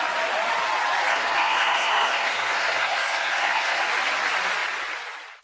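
Studio audience applauding, fading away near the end.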